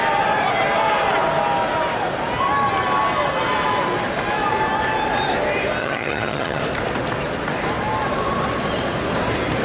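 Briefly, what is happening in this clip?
Hockey arena crowd cheering and shouting.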